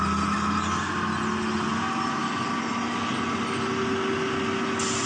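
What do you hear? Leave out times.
Engine of a large Toyota forklift revving up and down as it lifts and carries a bundle of steel reinforcing bars, with three bursts of high hiss.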